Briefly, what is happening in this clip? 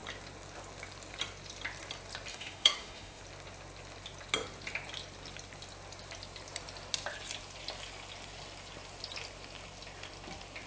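Vegetable pakora batter frying in hot oil in a stainless steel pan: a faint steady sizzle with scattered crackles. A few sharp clinks from the metal tongs and spoon.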